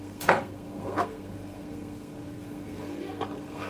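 A kitchen knife knocking on a wooden cutting board: a sharp knock about half a second in, a lighter one just after a second, and a faint tap near the end, over a steady low hum.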